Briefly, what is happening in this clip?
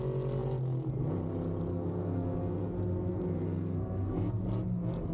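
Mazda Miata race car's four-cylinder engine heard from inside the cabin under racing load, its note climbing and dropping back several times as it revs through the gears and slows for corners.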